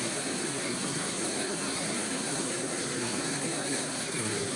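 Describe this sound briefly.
Steady outdoor rushing noise, even and unbroken, with no distinct knocks, splashes or calls.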